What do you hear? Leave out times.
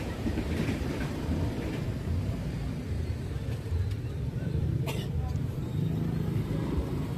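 Steady low rumble of road traffic.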